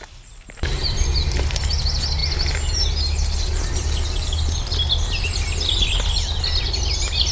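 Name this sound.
footsteps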